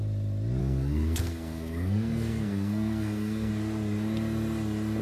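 Can-Am Maverick X3 side-by-side's turbocharged three-cylinder engine running low, then revving up about half a second in, easing off briefly with a click, and climbing again to hold a steady higher pitch.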